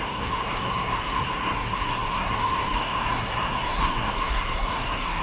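Steady rush of flowing water inside a cave, a constant even noise without breaks.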